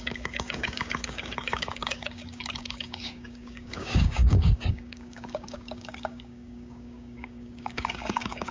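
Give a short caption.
A dog's loose lips and jowls flapping wetly as a hand jiggles its head, a fast irregular wet rattling.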